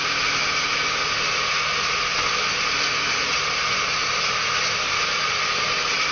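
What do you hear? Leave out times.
Diesel engine of a 75-horsepower ISEKI tractor running steadily while driving on the road, heard from inside the cab, with a steady high whine over the engine hum.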